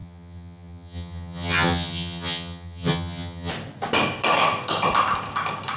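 A run of knocks and bangs, with a heavy thump about three seconds in and a clattering, ringing stretch near the middle.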